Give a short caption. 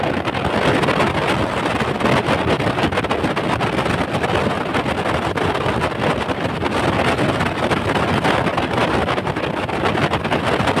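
Wind rushing in through the open window of a moving bus and buffeting the microphone, with road noise underneath.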